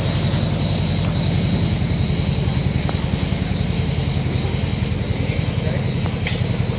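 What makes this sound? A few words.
cicada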